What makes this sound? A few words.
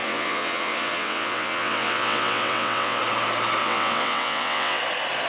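truck engine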